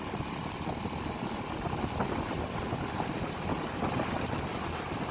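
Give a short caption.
Motorcycle running along a dirt track, its engine mixed with steady wind noise buffeting the microphone and the rumble of tyres on the dirt.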